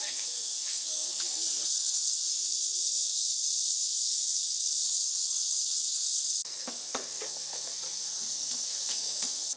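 A loud, steady high-pitched hiss that drops abruptly about six and a half seconds in and goes on a little quieter, with faint knocks underneath.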